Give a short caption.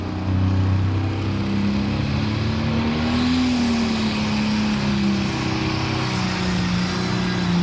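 Deutz super stock pulling tractor's diesel engine revving under load as it pulls the sled, its pitch rising and falling.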